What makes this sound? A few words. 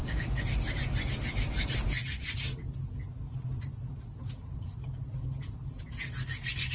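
hand rubbing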